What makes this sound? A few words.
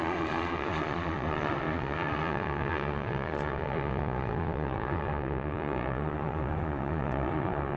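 jet airliner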